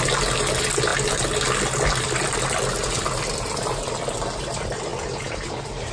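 Steady rush of running water, fading gradually over a few seconds.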